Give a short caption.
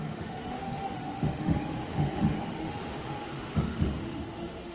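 JR Central 313 series electric train pulling out: its inverter-driven traction motors whine in steady tones that rise slowly in pitch, over the clack of wheels passing rail joints, often in pairs.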